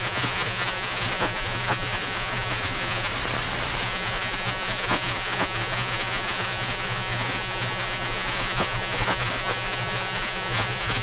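Steady hiss with a low hum from an old film soundtrack, broken by a few faint clicks and pops.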